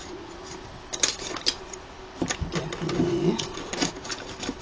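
Irregular clicks and taps of plastic parts and a ribbon cable being handled inside a Creality Halot Mage Pro resin printer while its replacement LCD screen is fitted.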